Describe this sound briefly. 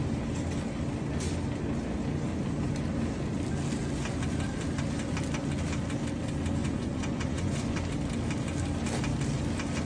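Shopping cart rolling on a hard store floor, its wheels and wire basket rattling in a fast, continuous clatter over a steady low hum.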